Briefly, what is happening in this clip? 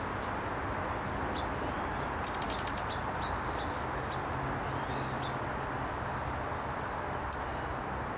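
Small songbirds giving short, high chirps and ticks scattered throughout, over a steady outdoor hiss.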